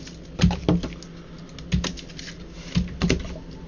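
Five light, sharp clicks and taps, spaced roughly a second apart, over a faint steady low hum.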